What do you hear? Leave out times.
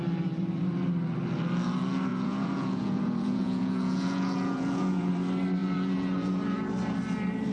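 Race car engines running steadily at high revs on an ice-racing track, a continuous drone that drifts slowly up and down in pitch, with a hiss over it that swells and fades.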